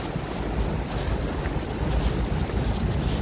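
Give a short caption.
Wind buffeting the microphone with an uneven low rumble, over the steady hiss of city street traffic.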